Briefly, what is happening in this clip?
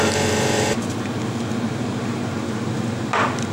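Horizontal ice cream batch freezer running with a steady hum as the finished ice cream is scraped out of its barrel.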